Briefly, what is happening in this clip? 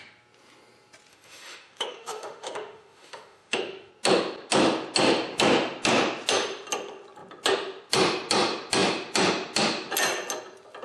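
Hammer pounding a cold chisel against a wheel bearing inner race on a steel front wheel hub, breaking the torch-cut race off the hub shaft.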